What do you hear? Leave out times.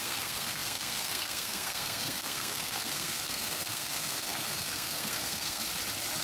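Public fountain's vertical water jets splashing steadily down into stone basins: an unbroken hiss of falling spray and water.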